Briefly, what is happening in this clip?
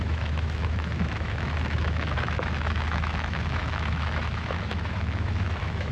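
Steady rain falling, an even hiss with scattered drops ticking on nearby surfaces.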